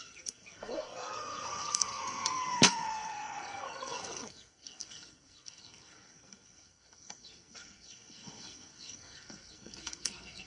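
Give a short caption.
Chickens clucking.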